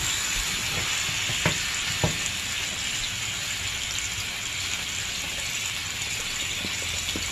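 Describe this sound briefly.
T-bone steaks sizzling in melted butter on a ridged nonstick grill pan, a steady hissing sizzle.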